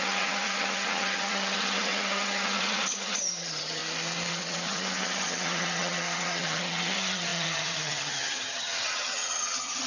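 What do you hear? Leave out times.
Hand-held random orbital sander running steadily, sanding excess baked polymer clay off a wooden keychain inlay.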